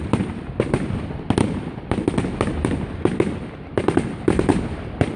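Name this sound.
fireworks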